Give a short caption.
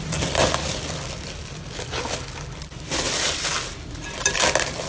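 Metal spoon scraping through thick cookie dough in a glass bowl, with a few clicks against the glass.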